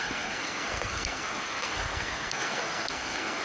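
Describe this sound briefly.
Steady hiss of running water from a small cascade, with a handful of short sharp high clicks scattered through it.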